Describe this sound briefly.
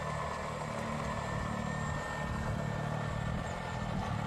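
Radio-controlled model excavator working in the dirt: a steady engine-like drone under a thin whine that comes and goes as its motors move the arm.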